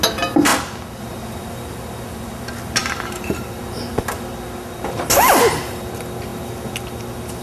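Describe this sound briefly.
Pneumatic wrench run in short bursts, unbolting the oil pickup tube and oil feed line from the underside of a CAT diesel engine block, with metal clicks and clinks between bursts.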